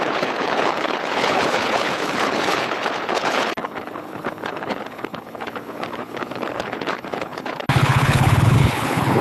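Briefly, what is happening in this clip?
A car driving along the road with engine rumble and wind and road noise on the microphone.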